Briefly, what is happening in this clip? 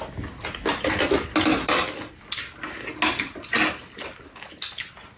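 Close, wet mouth sounds of people eating fried chicken: irregular smacking and chewing in short, sharp bursts, with no talking.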